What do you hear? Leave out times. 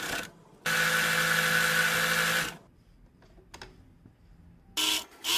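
Household electric sewing machine stitching through fabric in stop-start bursts: several short runs.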